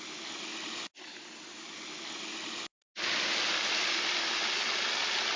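A floating lake fountain sprays water in a steady rush of splashing with a low pump hum. The sound breaks off briefly twice, the second time about two and a half seconds in, and is louder after that.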